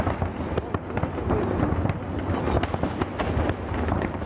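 Fireworks display: a rapid, unbroken barrage of bangs and crackles from aerial shells and ground fountains, over a steady low rumble.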